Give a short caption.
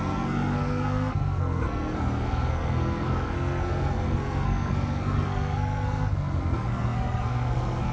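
A car engine accelerating hard through the gears.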